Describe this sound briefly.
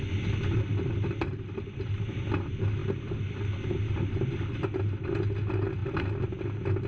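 7ECA Citabria's four-cylinder Lycoming engine throttled back on short final, its pitch falling under a rush of wind.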